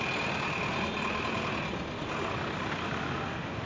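School bus driving past close by, its engine and road noise fading as it pulls away, with a steady high whine in the first couple of seconds.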